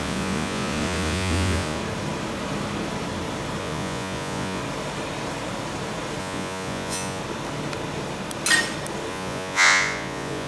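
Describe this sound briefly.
Steady hum of a rolled ice cream machine's refrigeration fan and compressor running under its frosted cold plate.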